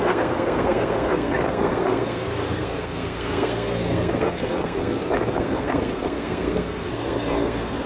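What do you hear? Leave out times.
A 15 m polyethylene boat running at speed: a steady engine drone with a thin high-pitched whine above it, under the rush of water and spray along the hull.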